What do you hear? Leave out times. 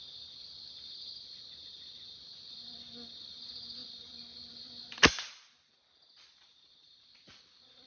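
Steady high drone of forest insects, with a low buzzing insect hum that comes and goes and a few sharp clicks.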